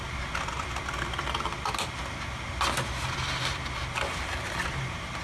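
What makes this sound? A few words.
scissors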